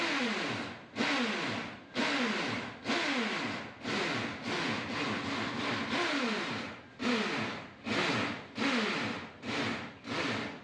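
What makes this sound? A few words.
power drill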